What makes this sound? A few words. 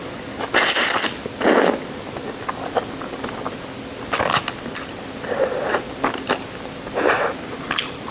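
eating noodles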